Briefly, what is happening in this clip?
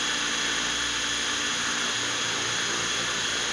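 Radio-controlled helicopter's motor and rotor running steadily in flight, heard close up from a camera mounted on the helicopter itself, with a steady whine over the rotor noise.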